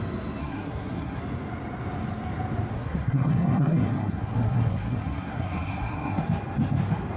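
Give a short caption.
London Underground Jubilee line train (1996 Stock) running on open track, heard from inside the carriage: a steady rumble of wheels on rail.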